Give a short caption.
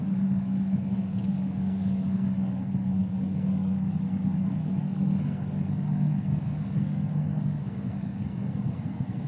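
A steady low engine hum over a rumble.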